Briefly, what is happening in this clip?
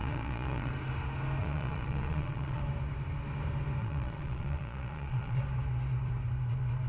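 Snowmobile engine running steadily at cruising speed, its pitch nearly constant.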